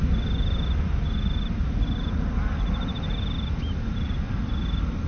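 Distant low rumble of a Boeing 757-200's jet engines as it flies away, steady throughout, with short bursts of high, rapid chirping repeating over it.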